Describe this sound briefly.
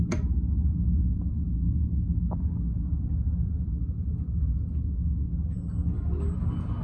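Steady low rumble under a series of sharp clicks and knocks from a United States SoftTouch traction service elevator: its buttons being pressed and its doors working.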